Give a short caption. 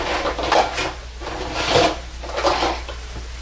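Kitchen clatter.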